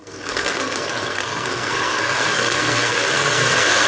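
Blender jar on a kitchen stand mixer, blending cucumber chunks, mint and a little water into a purée. The motor starts about a third of a second in and runs steadily, growing a little louder with a faint whine that rises in pitch as the contents liquefy.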